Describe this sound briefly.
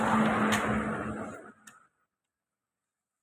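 A road vehicle passing close by.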